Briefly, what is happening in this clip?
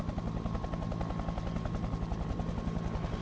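Helicopter in flight: rotor blades beating fast and evenly, with a steady high whine. It is a helicopter sound track laid on by the broadcaster over the aerial pictures.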